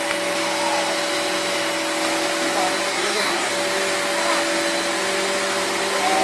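Vacuum cleaner running steadily with a constant hum, its pitch stepping slightly up and down a few times.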